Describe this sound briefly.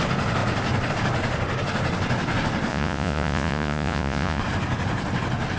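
Diesel locomotives running, a steady low engine drone under a dense mechanical rail noise.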